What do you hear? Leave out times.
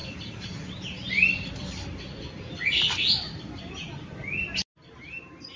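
Small birds chirping: many short, rising chirps coming in bunches.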